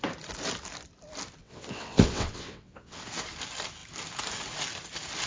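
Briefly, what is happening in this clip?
Tissue paper rustling and crinkling in short bursts as hands handle the paper-wrapped contents of a gift box.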